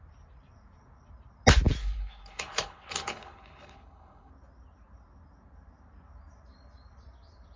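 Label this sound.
rifle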